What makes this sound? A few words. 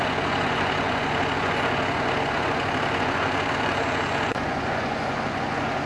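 engine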